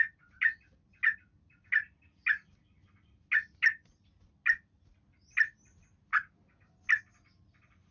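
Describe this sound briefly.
Yellow-vented bulbul giving its basic call.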